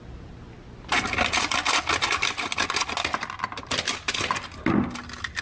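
Stainless steel heat-treat foil crinkling and tearing as the foil pouch is opened and peeled off a freshly quenched knife blade: a dense, irregular run of crackles that starts about a second in.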